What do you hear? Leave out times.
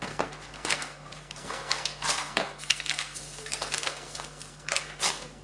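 Irregular crinkling and light knocks as bowls and paper sachets of flan powder are handled on a kitchen counter.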